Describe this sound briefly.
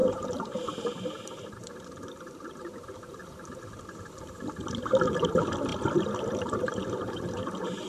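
Scuba diver's regulator breathing underwater.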